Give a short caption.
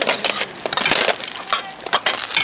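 Stainless-steel dome lids clinking and clattering as they are lifted and set back down on a griddle, with a metal hotteok press tapping and bursts of frying hiss as the pancakes are pressed into hot oil. The clicks come fast and irregular, without a steady rhythm.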